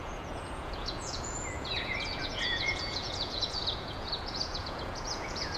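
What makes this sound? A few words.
bird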